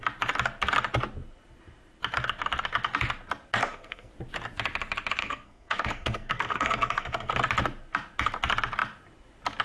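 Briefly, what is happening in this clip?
Typing on a computer keyboard.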